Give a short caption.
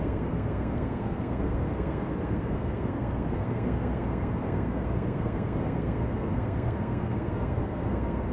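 Intercity passenger coaches rolling out of the station over the tracks: a steady rumble and hiss with a faint steady whine.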